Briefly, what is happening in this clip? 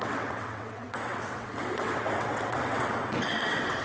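Table tennis ball clicking irregularly off bats and tables.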